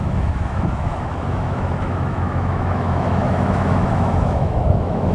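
2002 Chevrolet 1500 pickup's engine idling steadily, with wind buffeting the microphone.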